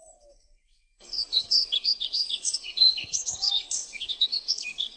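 Birds singing: a busy run of high chirps and short trills that starts about a second in and cuts off abruptly near the end.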